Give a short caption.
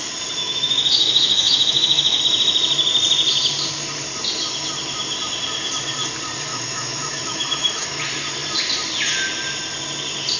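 Spot-winged antbird singing.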